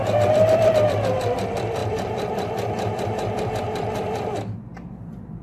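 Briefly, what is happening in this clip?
Electric domestic sewing machine stitching through thin fabric.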